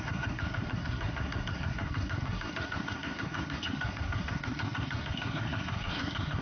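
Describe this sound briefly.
Single-cylinder diesel engine of a Kubota walking tractor running steadily with rapid, even firing pulses while it pulls a disc plough through soil.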